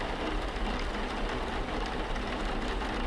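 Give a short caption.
Steady rain falling on a window pane, with a low steady hum underneath.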